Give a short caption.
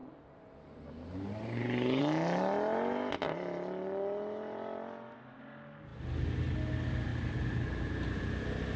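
Alfa Romeo Giulia Quadrifoglio's 2.9-litre twin-turbo V6 accelerating hard in several separate runs, the revs climbing and dropping back at each gear change, with a few sharp cracks.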